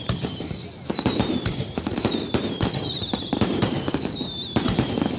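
Fireworks display: a rapid, irregular series of sharp bangs from aerial shells bursting overhead, with high whistles that fall in pitch, one after another about once a second.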